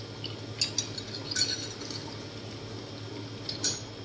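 Commercial espresso machine running with a steady low hum as liquid runs from the group head into a glass jug. A few sharp glass clinks and clicks come through it, the loudest just before the end.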